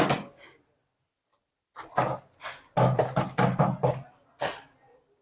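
Short knocks of a plastic water bottle against a wooden cabinet top: a single knock about half a second in, then a quick run of several knocks in the middle and one more after it.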